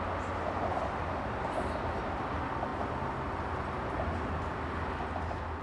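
Steady outdoor background noise: a constant low hum under a dense hiss, with many faint short blips scattered through it.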